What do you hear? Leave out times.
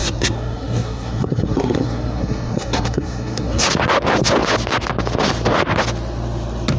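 Handling noise from a camera that has fallen over.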